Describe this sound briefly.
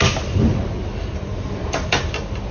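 Plastic bottom cover of an ASUS A456U laptop being lifted off and handled.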